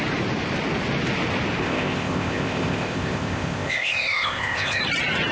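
Steady outdoor rushing noise, like wind or surf, with short wavering high calls, likely birds, starting about three and a half seconds in.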